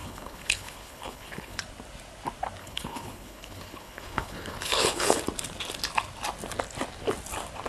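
Close-up crunching and chewing of crispy deep-fried pork intestine (chicharon bulaklak): many sharp crackly crunches, with a louder, denser stretch of crunching a little past the middle.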